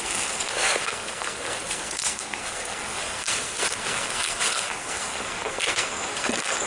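Footsteps on a snowy brick walk: scattered faint scuffs and crunches, about one a second, with a sharper click about one and a half seconds in.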